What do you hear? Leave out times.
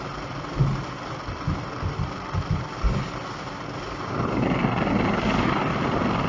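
Car driving: steady road and engine noise.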